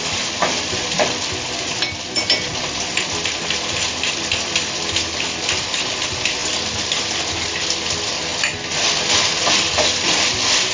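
Seasoned raw glutinous rice stir-frying in a nonstick frying pan: a steady sizzle, with a wooden spatula scraping and knocking against the pan as the rice is turned, briefly easing off about two and eight seconds in. This is the stage of frying the raw rice until it turns half-translucent.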